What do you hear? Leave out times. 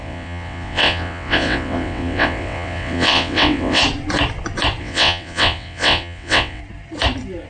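Small kitchen knife slicing garlic cloves on a wooden cutting board.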